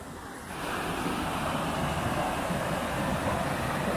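Mountain stream rushing over rocks in small cascades: a steady rushing of water that grows louder about a second in.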